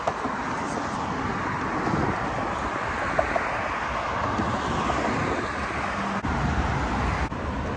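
Steady road traffic noise from passing cars, with a heavier low rumble from about six seconds in.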